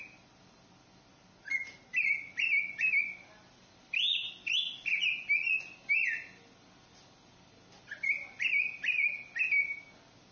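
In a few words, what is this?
leafbird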